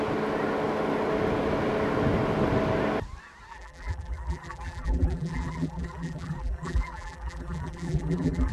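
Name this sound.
geese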